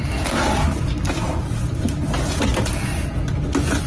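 Box cutter slitting the tape on a cardboard box, with scattered light clicks and taps as the box is handled.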